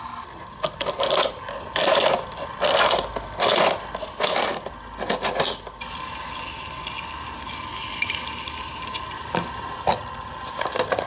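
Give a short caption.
Hard plastic parts of a Hot Wheels car wash playset clicking, snapping and rattling as they are handled, in irregular clusters of sharp clicks with short pauses between.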